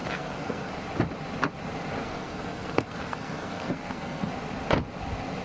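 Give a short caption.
Footsteps in snow.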